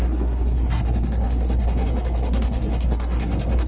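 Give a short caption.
Caran d'Ache Luminance coloured pencil scratching on paper in steady back-and-forth strokes as a colour swatch is filled in, over a steady low hum.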